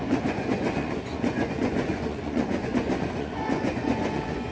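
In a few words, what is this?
train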